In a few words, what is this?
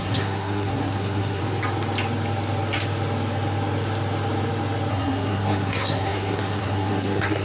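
deep frying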